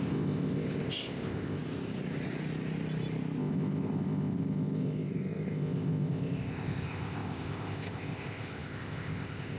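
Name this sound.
road traffic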